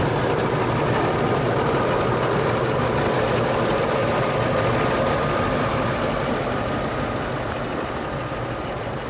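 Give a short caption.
Ford F-250 Super Duty pickup engine idling steadily with the hood open.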